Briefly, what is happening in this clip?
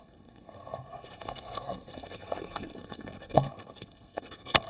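Footsteps and rustling through dry grass, an uneven patter of small steps.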